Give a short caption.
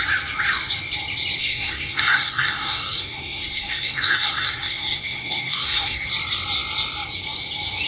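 Evening chorus of frogs and insects, a steady high trilling.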